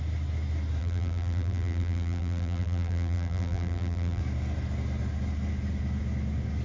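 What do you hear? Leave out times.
Car engine idling steadily throughout.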